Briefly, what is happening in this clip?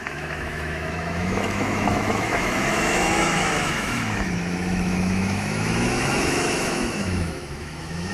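New Land Rover Defender's engine revving up and down repeatedly as it pulls itself and a caravan out of soft sand. The pitch rises and falls several times over a steady hiss of spinning tyres and thrown sand.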